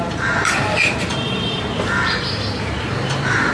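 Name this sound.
crow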